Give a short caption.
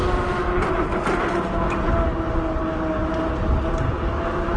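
Modded fat-tire e-bike underway.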